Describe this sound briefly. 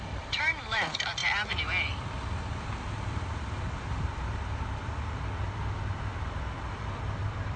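Fire trucks' engines running at a standstill, a steady low rumble.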